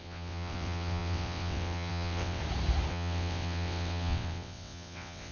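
One clack of a wooden geta sandal, then a steady low rushing rumble for about four seconds at a steaming hot-spring source pipe, which drops away near the end to quieter background sound.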